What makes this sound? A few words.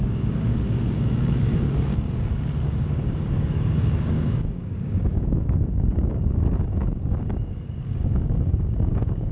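motorcycle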